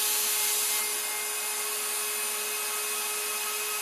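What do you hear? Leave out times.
Workshop machinery running: a steady hiss with a faint steady hum.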